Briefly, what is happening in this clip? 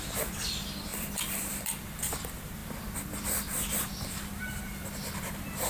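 Graphite pencil scratching on paper in short drawing and shading strokes.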